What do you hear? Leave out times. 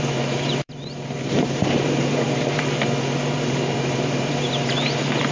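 Game-drive vehicle's engine idling with a steady low hum while small birds chirp with short whistles.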